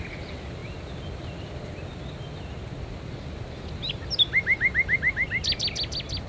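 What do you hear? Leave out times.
A songbird singing two phrases. The first is a run of about eight quick whistled notes that breaks into a fast trill.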